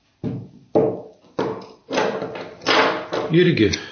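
Distributor parts being picked up and set down on a wooden table: a series of short knocks and clatters of metal and plastic on wood, about one every half second, followed by a brief spoken word near the end.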